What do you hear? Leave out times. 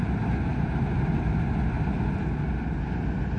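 Cruise ship's engines and machinery running with a steady deep rumble and a steady hum over it, as the ship leaves the quay.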